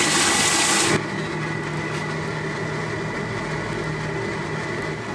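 Red-hot steel anvil just quenched in a barrel of water, the water boiling and hissing loudly. About half a second in this cuts off abruptly to a coal forge's steady hum with a faint high whine, the anvil back in the fire to draw its temper.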